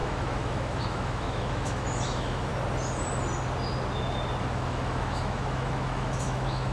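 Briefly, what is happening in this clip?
Boat engine running with a steady low hum while small birds chirp now and then above it.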